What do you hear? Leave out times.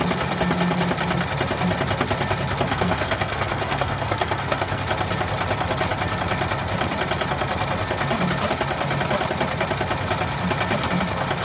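Bernina E16 sixteen-needle industrial embroidery machine stitching out a design: a steady, fast, even stitching clatter with the machine's motor running underneath.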